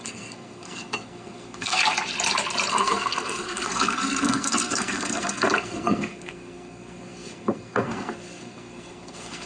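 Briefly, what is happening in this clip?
Kitchen plating sounds. Utensils scrape and clink against ceramic dishes.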